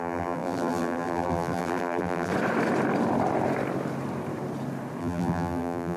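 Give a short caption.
Bell 214B waterbomber helicopter passing overhead: its single turbine and two-bladed rotor give a steady low drone.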